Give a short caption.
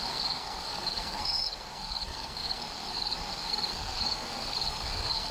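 Crickets chirping in a steady, fast-pulsing chorus.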